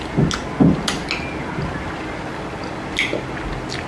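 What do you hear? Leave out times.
Mouth sounds of someone eating raw honeycomb: sticky lip smacks, sucking honey off the fingers and chewing the waxy comb, heard as a scattered series of short, wet clicks.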